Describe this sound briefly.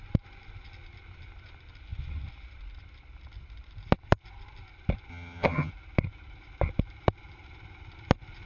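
Motorcycle riding along a dirt road, heard from a handlebar-mounted camera.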